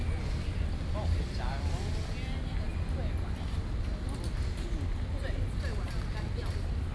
國立臺灣大學National Taiwan University, Taiwan - walking in the university
walking in the university, Bicycle sound, Footsteps
Da’an District, 舟山路272巷1號, 4 March, 17:27